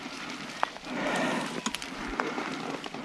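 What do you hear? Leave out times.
Paraglider lines and brake toggle being handled in long grass: soft rustling that swells and fades, with a few sharp clicks.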